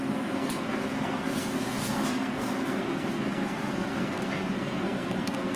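Steady whirring of a countertop blender motor, running at an even level with a constant low hum and a few faint clicks.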